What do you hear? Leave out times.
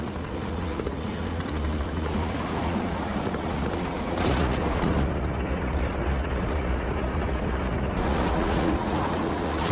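Romanian IAR 330 Puma military helicopter running close by.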